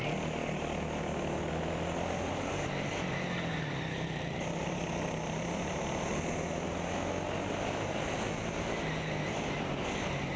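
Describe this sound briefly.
Go-kart engine heard from onboard, running hard down the straights and easing off into the corners, its pitch rising and falling again and again.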